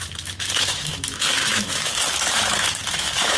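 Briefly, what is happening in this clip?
Plastic packaging crinkling and rustling as it is handled: a diamond painting canvas's plastic film and small zip-lock bags of drills.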